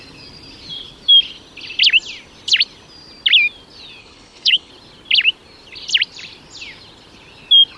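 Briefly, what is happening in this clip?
Common diuca finch (Diuca diuca) singing.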